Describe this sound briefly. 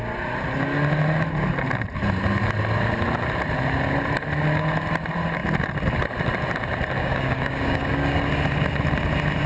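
Spec Racer Ford race car's four-cylinder engine running at speed on track, heard from the nose of the car with heavy wind noise.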